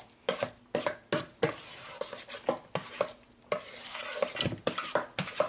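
A utensil stirring a thick, wet ricotta, egg and parsley filling in a stainless steel mixing bowl, with irregular scrapes and knocks against the metal, a few each second and a longer scrape about two-thirds of the way through.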